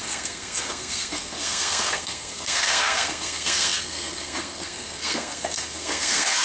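Fingers rubbing masking tape down onto a model rocket's fin and cardboard body tube, a few soft irregular scrapes, with a louder scrape near the end.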